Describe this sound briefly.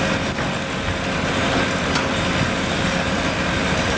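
Daewoo 255 LC-V crawler excavator's diesel engine running under load, its hydraulics working steadily as it digs soil and loads it into a dump truck, with a few short knocks from the bucket and dirt.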